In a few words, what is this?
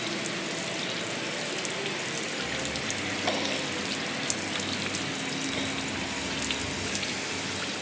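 rain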